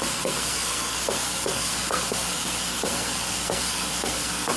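Dry-erase marker squeaking and tapping on a whiteboard as letters are written: faint, short, irregular strokes, about two a second.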